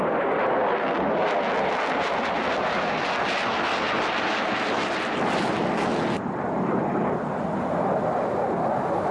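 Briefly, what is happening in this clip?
Mitsubishi F-2 fighter jet engine noise: a steady, loud jet roar.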